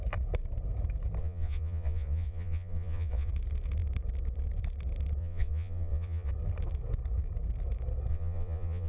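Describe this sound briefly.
Steady low rumble of wind buffeting a bicycle-mounted camera's microphone while riding through city traffic.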